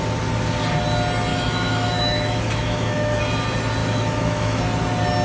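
Changfeng CF-MASTERT2-28 five-axis CNC router milling a wooden workpiece: the spindle's cutter running steadily through the wood, a constant cutting noise over a low hum with a few steady tones.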